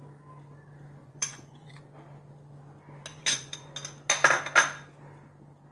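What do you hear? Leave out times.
A metal spoon clinking against glass bowls as flour is spooned into a bowl of battered cauliflower. There are a few separate clinks.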